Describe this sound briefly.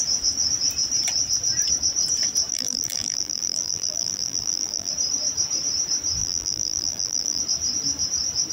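A cricket chirping, a faint, steady, high-pitched trill of rapid pulses.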